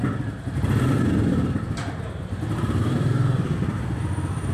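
Royal Enfield motorcycle engine running with a low, pulsing idle, revved up briefly about a second in as the bike moves off. A single sharp click about two seconds in.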